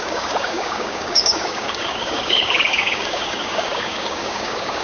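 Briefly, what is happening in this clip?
A forest brook running steadily over rocks, with songbirds singing over it.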